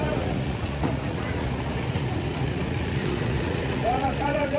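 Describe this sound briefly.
Steady traffic rumble of a busy street.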